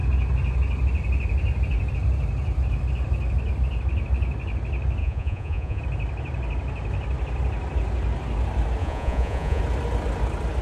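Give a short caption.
Large truck's diesel engine idling: a steady low rumble, with a thin, steady high-pitched tone above it.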